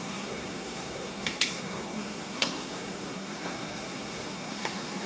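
Room tone with a steady low hum and a few sharp clicks: a close pair about one and a half seconds in, another a second later, and a fainter one near the end.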